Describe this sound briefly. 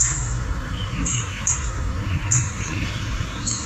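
Small birds chirping over and over in the background over a steady low hum.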